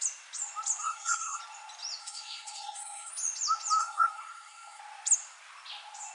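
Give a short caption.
Birds calling.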